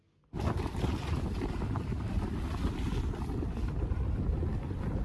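Wind buffeting the microphone over the rumble of a car riding a rough, potholed road. It starts abruptly about half a second in, after a moment of quiet room tone.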